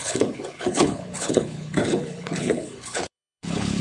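Footsteps on a bamboo footbridge: the slats knock and creak under each step, about two steps a second. Near the end the sound breaks off and gives way to a steady low hum.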